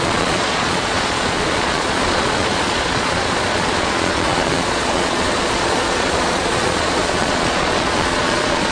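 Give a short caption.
WEEKE Optimat BHX 560 CNC through-feed drilling machine running: a steady, even rushing noise with a faint high whine.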